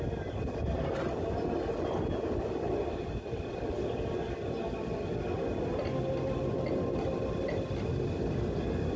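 Harbor Breeze Builders Best ceiling fan running, a steady hum and rush of air from the motor and spinning blades. A small click about five and a half seconds in as its pull-chain speed switch is tugged.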